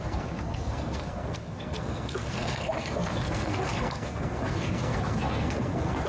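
Harbour water lapping and trickling against the rocks and moored boats, with wind rumbling on the microphone and many small scattered ticks. There is one sharper click near the end.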